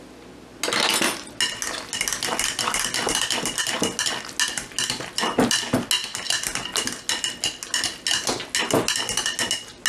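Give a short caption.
Metal potato masher and spoon mixing lime juice into mashed avocado in a glass bowl.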